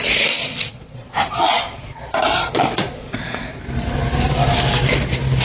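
Handling noise from metal objects: a scraping rustle at the start, a few short clicks and scrapes in the next three seconds, and another scrape near the end, over a faint low hum.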